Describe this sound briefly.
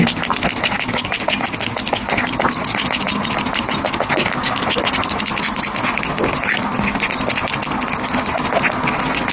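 Cats eating close to the microphone: a rapid, continuous run of small wet chewing and licking clicks, first a cat chewing raw broccoli, later a kitten lapping raw egg yolk.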